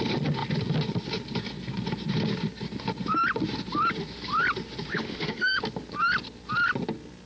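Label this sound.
wood duck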